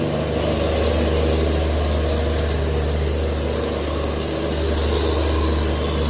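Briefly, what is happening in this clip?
Passenger train pulling out along a platform, its coaches rolling past with a steady, loud low engine hum.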